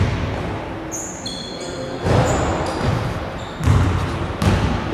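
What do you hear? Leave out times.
Basketball bounced on a hardwood gym floor, about five uneven bounces that ring briefly in the hall, as the shooter dribbles before a free throw. Brief high squeaks come between the bounces.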